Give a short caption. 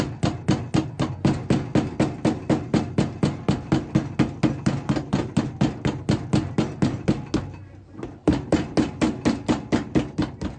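Cobbler's hammer rapidly tapping a new leather sole, dampened after gluing, onto a shoe.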